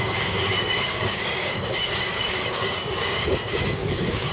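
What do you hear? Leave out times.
Vintage passenger cars rolling slowly along curved track, with a steady rumble of wheels on rail.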